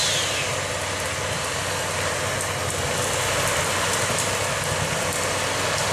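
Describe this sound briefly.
New Holland tractor running steadily under load, driving an AHWI mulcher/tiller that grinds through brush and soil while reclaiming overgrown land.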